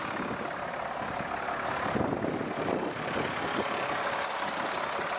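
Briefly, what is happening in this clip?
Caterpillar C7 inline-six diesel engine of a Freightliner M2 flatbed truck idling steadily, recorded close to the engine bay.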